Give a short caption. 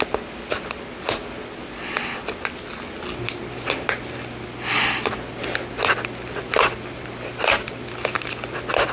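White fluffy slime being squeezed, poked and kneaded by hand in a plastic tub, making irregular sticky clicks, pops and crackles.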